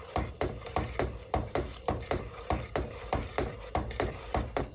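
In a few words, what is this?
whisk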